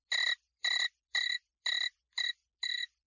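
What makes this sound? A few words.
animal call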